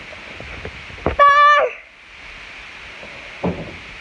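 A child's high shout or squeal, held on one steady pitch for about half a second, comes about one and a half seconds in. A short, lower sound follows near the end.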